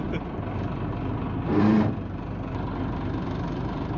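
Fishing boat's engine idling steadily under the fight. About two seconds in there is a short grunt-like vocal sound.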